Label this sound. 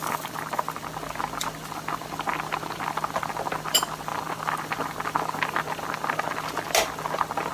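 boiling soup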